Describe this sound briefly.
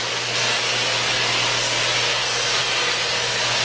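Swimming-pool filter pump running: a loud, steady motor hum with a rushing-water noise.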